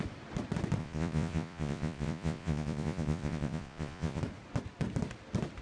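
Fireworks display: a dense, unbroken barrage of rapid bangs, several a second, from bursting aerial shells.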